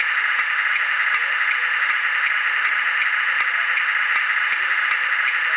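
Steady loud hiss, unchanging, with a few faint ticks.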